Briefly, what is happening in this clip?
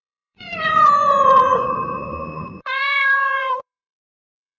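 Domestic cat meowing: six separate meows with dead silence between them. The first two are harsher and longer.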